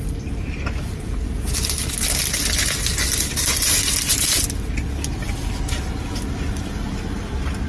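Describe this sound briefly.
Chewing a burrito and the crinkle of its paper wrapper, coming and going in spells, over a low steady hum.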